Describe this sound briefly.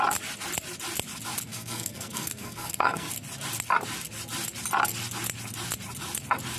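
Poppy seeds being ground by hand on a stone grinding slab (sil-nora): stone scraping on stone in repeated strokes, with many sharp clicks and short scrapes and no motor.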